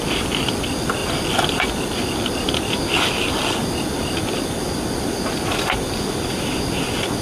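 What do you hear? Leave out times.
Steady chirping of crickets and other night insects.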